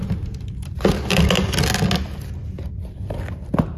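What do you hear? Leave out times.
Tissue paper crinkling and a cardboard shoebox being handled in several separate bursts of rustling.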